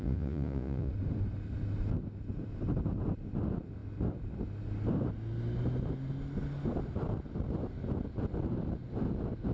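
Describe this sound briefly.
Honda CBR900RR Fireblade's inline-four engine running at a steady cruise.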